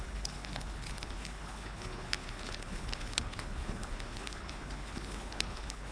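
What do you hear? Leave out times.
Small birch-log campfire crackling, with sharp irregular pops throughout and a steady low rumble underneath.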